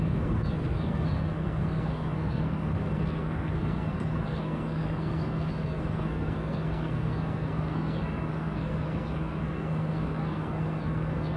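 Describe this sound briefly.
Airport ambience: a steady low engine hum, with small birds chirping over it again and again.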